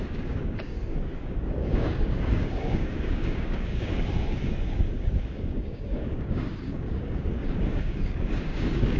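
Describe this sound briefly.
Wind buffeting the camera microphone in paraglider flight.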